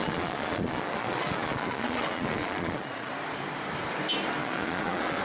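Steady city traffic noise: a mix of engines and passing vehicles, with a brief high-pitched sound about four seconds in.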